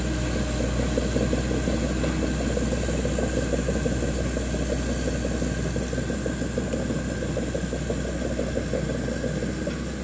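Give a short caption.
Hitachi EX100 excavator's diesel engine running steadily as the machine travels on its crawler tracks, slowly growing fainter.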